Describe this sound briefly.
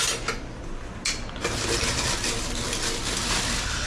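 Dumplings sizzling in hot oil in a frying pan as they are laid in one at a time, each drop bringing a sharp flare of hissing. Metal tongs click and clink against a steel bowl in between.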